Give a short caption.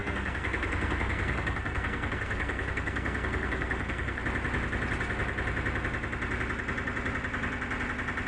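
Piaggio Ape Auto DX's single-cylinder 400cc direct-injection diesel engine idling steadily, a very noisy diesel clatter.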